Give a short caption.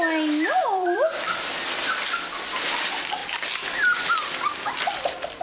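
Poodle puppy whimpering: many short, high whines.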